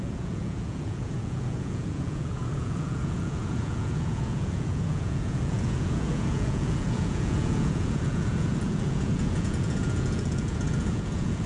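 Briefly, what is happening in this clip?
Road traffic, mostly motorcycles and cars, driving past with engines running, growing gradually louder as the traffic thickens.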